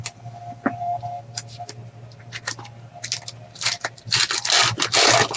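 Thin plastic packaging crinkling and rustling as it is handled, after a few soft clicks of cards. The crinkling gets loud for about a second and a half near the end.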